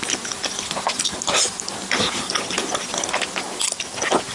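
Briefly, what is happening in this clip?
Close-miked mouth sounds of someone eating thick, chewy fenhaozi rice noodles in spicy sauce: wet chewing and smacking throughout.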